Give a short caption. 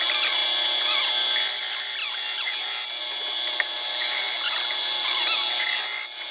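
Band saw running and cutting a curved profile in a wooden board, in several stretches.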